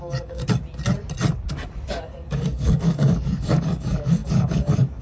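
Farrier's rasp filing a horse's front hoof wall in repeated short strokes, finishing the hoof after shoeing.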